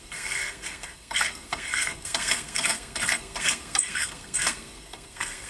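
A run of short scraping strokes, two or three a second and unevenly spaced, with two faint high chirps about two-thirds of the way through.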